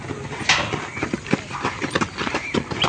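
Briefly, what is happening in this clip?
Footsteps of several workers running on dusty packed ground as they push a long steel bar around to wind a steel spiral ring, with a few sharper knocks among the steps.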